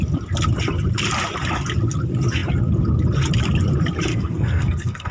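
Sea water splashing and trickling at the side of a small wooden outrigger boat as a handline fish is pulled up by hand, over a steady low rumble.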